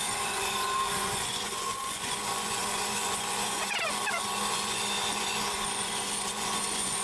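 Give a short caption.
Large bandsaw running with no load, a steady quiet hum, while the wood is lined up for a cut.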